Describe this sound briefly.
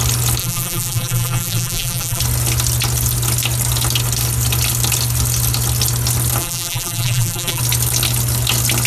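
Dirty wastewater pouring steadily from a hose and splashing into a grated drain, over a constant low hum.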